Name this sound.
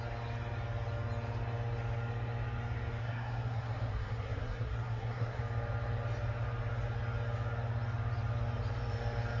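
machinery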